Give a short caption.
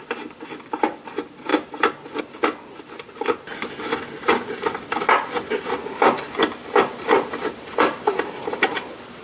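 A screwdriver working slotted screws out of the metal body and chassis of a vintage toy car.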